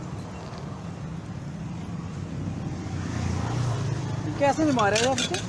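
Steady low street-traffic hum, with a high-pitched voice speaking briefly near the end.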